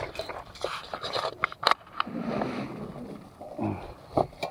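Footsteps in rope-strap sandals scuffing and slapping on a concrete walkway, an irregular run of clicks and scrapes.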